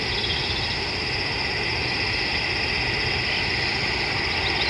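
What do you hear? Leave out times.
Steady chorus of insects, crickets among them, making a continuous high-pitched ringing over a low background hiss.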